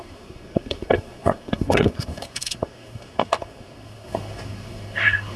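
Scattered light knocks and clicks of plywood cabinet panels being handled and fitted together. A low steady hum comes in about four seconds in, and near the end a cat gives one short meow.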